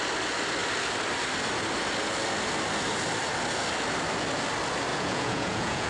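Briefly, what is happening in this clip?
Boeing 777 GE90 jet engines spooling up for takeoff.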